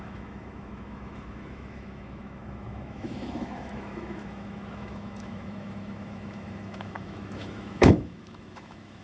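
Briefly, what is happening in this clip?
Doors of a 2019 Toyota Corolla being shut.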